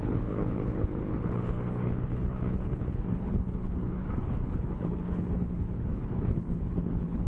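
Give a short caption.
Honda CG Fan 150 single-cylinder engine running steadily at cruising speed through a Torbal Racing aftermarket exhaust, its note shifting slightly a few times as the throttle changes, with wind rush on the helmet microphone.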